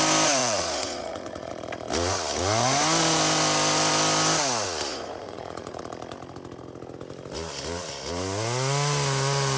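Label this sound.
chainsaw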